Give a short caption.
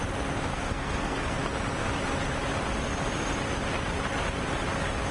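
Model airplane's motor and propeller running steadily, picked up by the onboard camera under heavy wind rush, with a high whine over the hum.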